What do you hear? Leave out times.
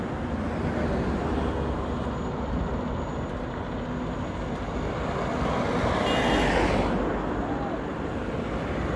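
Roadside traffic noise: vehicles passing and engines running, with voices of bystanders in the background and a short horn toot.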